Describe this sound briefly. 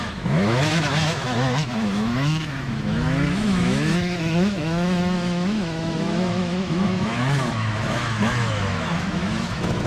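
Several youth dirt bike engines revving up and easing off as the bikes ride through a muddy turn, their sounds overlapping.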